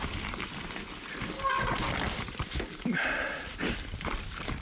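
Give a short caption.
Mountain bike riding fast down a dirt forest trail: steady rush of wind on the camera microphone and tyres rolling over dirt, with constant clattering and knocking as the bike bounces over roots and bumps.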